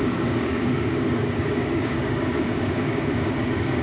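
Steady low hum and rumble of a running fan or motor, unchanging, with a faint steady tone in it.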